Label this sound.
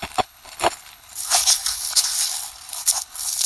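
glass drilling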